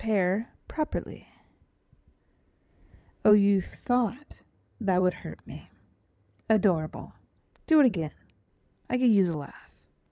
Speech > Solo speech
Character Voice Pack: Smooth-Talking Villain (slick / smug / charming but dangerous)
A slick, sinister voice pack for a charismatic villain. Ideal for cutscenes, audio dramas, or antagonists with flair. 1. Greeting / Introduction “Ahh… you finally made it. I was beginning to think fear had better manners than you.” 2. Idle / Casual Line “Patience, darling. Great catastrophes take time to prepare properly.” 3. Mocking / Taunting “Oh, you thought that would hurt me? Adorable. Do it again—I could use a laugh.” 4. Annoyed / Cold “Tread lightly. I only smile before the screaming starts.” 5. Command / Threat “Leave the room. And if you value your fingers, don’t touch a thing on your way out.” 6. Victory / Satisfied “It’s done. All the little pieces fell exactly where I placed them. You were never playing the game. You were the game.”
voiceover, darkdialogue, script, smoothoperator, villainvoice